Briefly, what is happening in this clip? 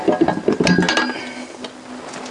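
Metal clinks and light knocks as a Honda CBR1000F crankshaft and its drive chains are lowered into the aluminium crankcase half.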